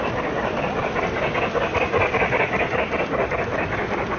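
Large-scale model train rolling along metal garden-railway track: a rapid, fine clicking clatter of wheels on the rails that swells in the middle and eases off toward the end as the train passes.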